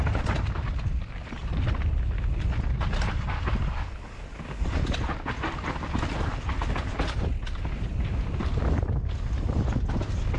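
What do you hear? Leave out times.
Mountain bike ridden down a rough dirt singletrack, heard from a bike-mounted action camera: tyres crunching over dirt and stones and the bike rattling and clattering over bumps, with wind buffeting the microphone.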